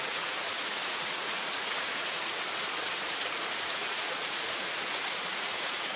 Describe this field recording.
The stream goes over a small waterfall